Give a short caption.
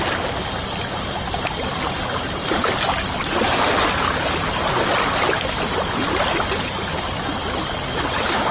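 Dental suction and the water spray of an ultrasonic scaler, a steady watery hiss and gurgle that swells now and then, while tartar is scaled off the teeth.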